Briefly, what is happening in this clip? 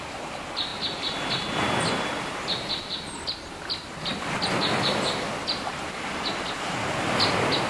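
Small songbirds chirping in quick runs of high, short chips.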